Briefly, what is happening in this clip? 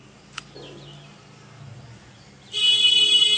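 Steel scissors cutting a Scotch-Brite scouring pad, a few short sharp snips, with brief birds' chirps.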